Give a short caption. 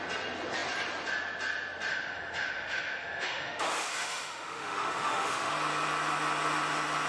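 Workshop machinery running steadily.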